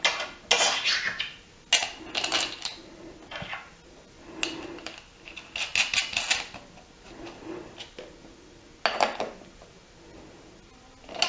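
Small metal clinks and rattles of a nut, washer and cable lug being handled and fitted onto a LiFePO4 cell's negative terminal, in short irregular bursts with pauses between.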